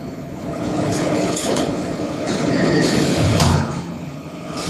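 Pneumatic corner fixing machine at work on sheet-metal duct: metallic clanks and stretches of hiss over steady machine hum, with one sharp bang about three and a half seconds in.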